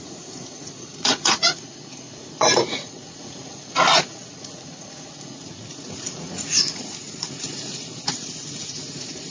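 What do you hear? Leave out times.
Raw potato pieces tipped from a metal bowl into a hot frying pan with vegetable oil.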